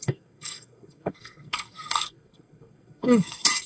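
A few faint, separate clicks and light scrapes of small objects being handled and set down, then a short "mm" near the end.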